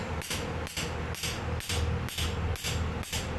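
Steel hammer tapping a gudgeon pin through a car piston and its connecting rod's small end, a steady run of sharp blows about two a second.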